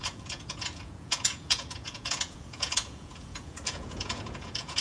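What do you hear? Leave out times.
Irregular clicks and rattles of metal and plastic parts as a retrofit locking piece is screwed onto the collar of a Craftsman radial arm saw, some clicks coming in quick runs.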